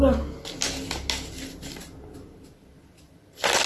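A few faint clicks and a near-silent pause, then about three and a half seconds in a sudden loud run of rustling and clicking as food packaging is handled.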